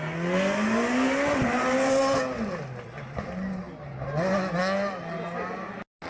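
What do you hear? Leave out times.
Rally car engine revving hard as the car passes.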